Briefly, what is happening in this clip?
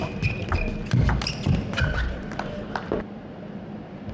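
Table tennis rallies: quick sharp clicks of the ball off the paddles and table.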